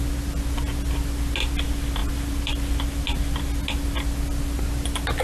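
Irregular clicks of a computer mouse and keyboard, about a dozen scattered through, over a steady low hum.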